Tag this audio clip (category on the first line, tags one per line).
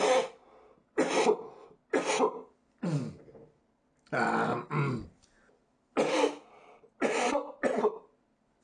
Sound effects > Other
coughs
throat